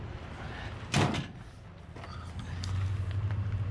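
A single loud slam about a second in, over a steady low engine hum that grows louder near the end.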